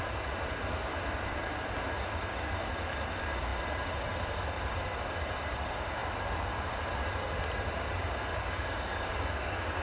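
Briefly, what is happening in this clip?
Airbus A300 freighter's jet engines at taxi power.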